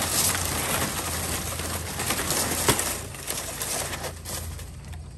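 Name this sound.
palm leaves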